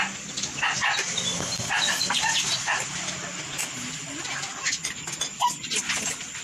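Light metallic clinks and taps of a screwdriver working on a manual 4x4 transmission's cast case and shift tower. Short clucking animal calls sound in the background.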